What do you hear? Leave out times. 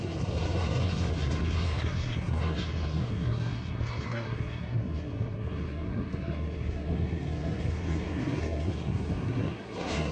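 Several single-engine propeller aerobatic planes flying a display overhead, their piston engines and propellers running steadily. The pitch slides up and down as they pass and turn.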